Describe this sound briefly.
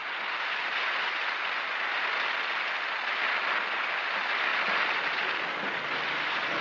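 A large crowd applauding: a dense, even clatter of many hands clapping.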